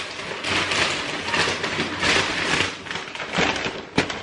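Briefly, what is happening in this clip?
A paper bag rustling and crinkling as it is handled, with sharp crackles throughout.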